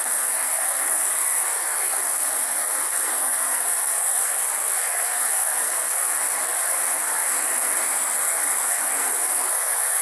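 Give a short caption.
Heavy rain falling steadily on grass and leafy vegetation, an even, unbroken hiss.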